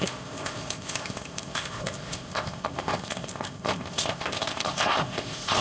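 Footsteps, then keys jangling and a door's lock and handle clicking as the door is opened, with a quick run of sharp clicks over the last few seconds that cuts off suddenly.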